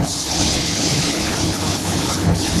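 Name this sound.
spray gun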